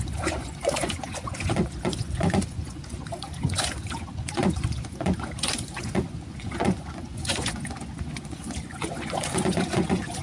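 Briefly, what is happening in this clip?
Water lapping against a small wooden outrigger canoe.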